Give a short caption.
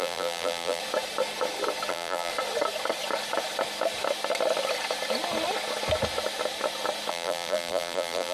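Dolphins clicking underwater.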